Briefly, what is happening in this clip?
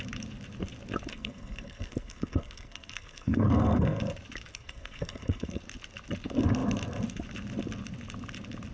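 Water heard through an underwater camera: irregular muffled gurgling and sloshing surges as a diver moves and hauls on a spear line.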